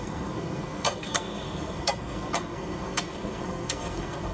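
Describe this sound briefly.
Busy street noise.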